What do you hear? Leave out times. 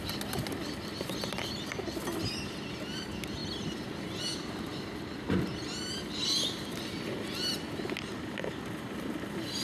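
Feral rock pigeons cooing and flapping their wings as they fly onto and around a bench.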